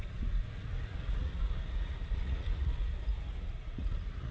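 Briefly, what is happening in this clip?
Motor scooter running under way on a ride, with wind buffeting the microphone.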